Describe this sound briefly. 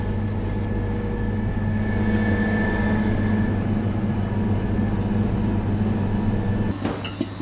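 Kitchen clatter of metal pans and utensils, with scattered clinks and knocks, over a steady machine hum.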